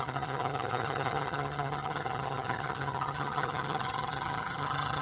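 New Holland TN65 tractor's three-cylinder diesel engine running steadily, with no change in speed.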